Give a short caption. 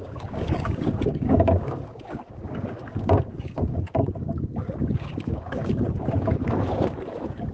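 Wind noise on the microphone over water splashing against the hull of a small outrigger canoe on choppy sea, rising and falling unevenly.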